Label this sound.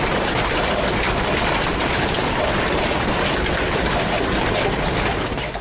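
rain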